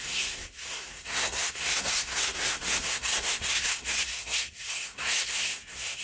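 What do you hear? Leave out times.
A wide flat bristle brush scrubbing oil paint across a stretched canvas in quick, repeated back-and-forth strokes: a dry, rasping swish with brief pauses now and then.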